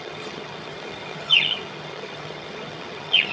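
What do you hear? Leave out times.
Bird calls played back from a recording.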